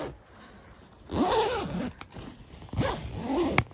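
A zipper on a Zed Korea Wild Dome EX tent being pulled open in two long strokes, about a second in and again about three seconds in, to open a vent.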